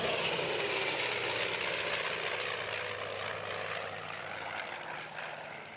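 Grumman F7F Tigercat's twin Pratt & Whitney R-2800 radial engines during a fly-by: loud at first, the pitch dropping as it passes, then fading as it flies away.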